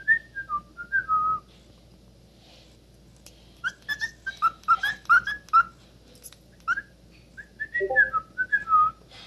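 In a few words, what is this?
cockatiel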